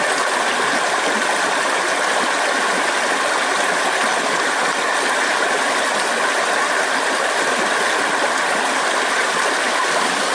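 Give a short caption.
A small forest stream flowing over rocks, a steady wash of running water.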